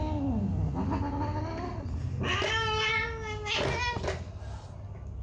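Longhaired domestic cat caterwauling in a scuffle with another cat: a low moaning call that drops in pitch, a second call, then a longer, higher, wavering yowl broken by a few sharp noises, after which it fades out about four and a half seconds in.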